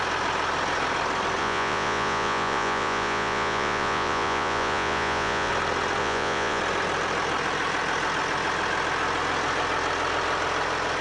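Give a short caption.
The Caterpillar 988H wheel loader's C18 diesel engine running steadily and loudly, heard up close with the engine covers open.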